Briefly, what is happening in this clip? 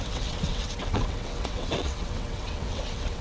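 Gloved hands working a transmission cooler hose connection and wiping with a towel: faint scattered clicks and light rustling.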